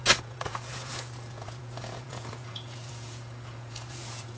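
Small paintbrush brushing over wet paint on a wall, soft intermittent swishing strokes as drips are smoothed out. A sharp click comes just after the start, over a steady low hum.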